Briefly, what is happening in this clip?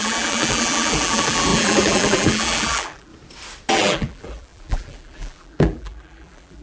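DeWalt cordless drill driving a screw into a wooden bracket block.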